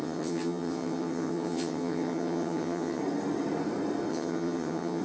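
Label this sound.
hammer on anvil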